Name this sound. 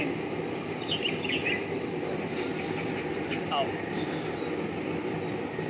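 ambient noise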